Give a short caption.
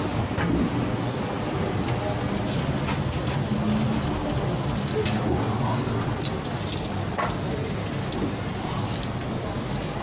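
Pork cooking in a food-stall kitchen.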